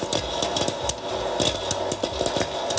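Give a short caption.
Hot-air popcorn popper running.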